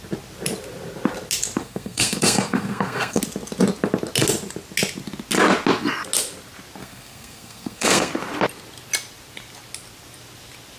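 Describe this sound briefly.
An 18650 lithium-ion battery pack being broken apart by hand: irregular sharp clicks and snaps as cells and wires are pulled free and handled.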